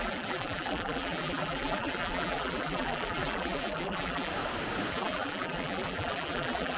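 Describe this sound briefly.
Shallow, fast-flowing creek, swollen by flood, rushing steadily over a stony bed.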